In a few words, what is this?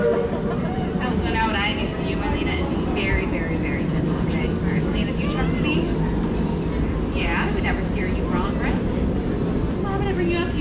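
rumble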